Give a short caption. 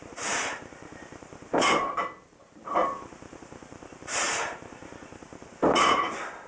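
A 135-lb loaded barbell set down on a wooden floor between deadlift reps.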